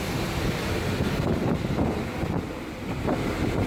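Wind buffeting the microphone: a steady, fairly loud rushing noise with no clear tone.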